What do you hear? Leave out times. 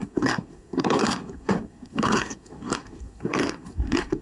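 A person chewing a mouthful of wet blue clay paste right at the microphone.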